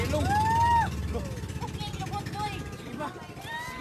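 Boat engine running with a steady low hum that drops away about one and a half seconds in, while people let out long, drawn-out exclamations over it, again near the end.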